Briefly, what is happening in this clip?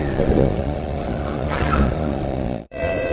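Singapore MRT train door-closing chime ending.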